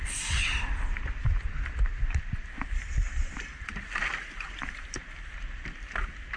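Water slapping and splashing against a small boat's hull in choppy sea, with a steady low rumble and irregular knocks. There is a short hiss of spray just after the start and another around the middle.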